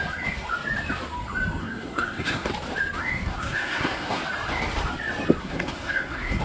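Birds calling over and over with short whistled notes, several a second, over the low rumble of a mountain bike riding the trail. A single sharp knock about five and a half seconds in.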